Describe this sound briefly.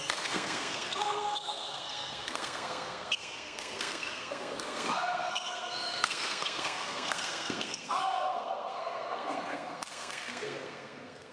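Badminton rally in a sports hall: sharp racket strikes on the shuttlecock, with shoes squeaking on the court floor as the players lunge, echoing in the hall.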